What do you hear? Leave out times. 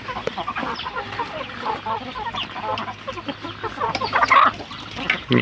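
A mixed flock of chickens clucking as they peck at greens: many soft, overlapping clucks.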